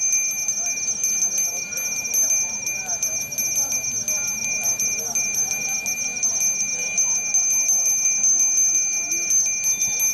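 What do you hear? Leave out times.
A Balinese priest's brass hand bell (genta), shaken in a fast continuous tremolo so it rings steadily and brightly.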